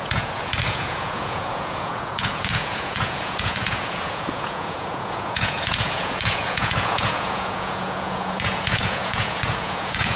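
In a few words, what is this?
firework cake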